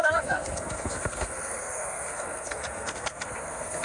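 Steady wind and road noise on a moving motorcycle on a wet road, with irregular knocks from the wind buffeting the microphone. A woman's voice is heard briefly at the start.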